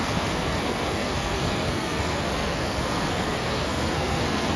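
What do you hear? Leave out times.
The Dora Baltea river in flood.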